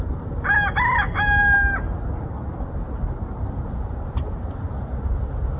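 A rooster crowing once, about half a second in: a few short broken notes, then a longer held final note.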